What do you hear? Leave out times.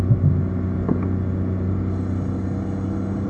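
BMW E46 M3's S54 straight-six running through a Supersprint exhaust. The engine note sags a little.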